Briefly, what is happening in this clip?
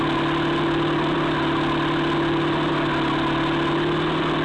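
An Armortek 1/6-scale Panther model tank driving, heard from a camera on the tank: a steady, loud mechanical drone whose pitch steps up and down several times as its speed changes.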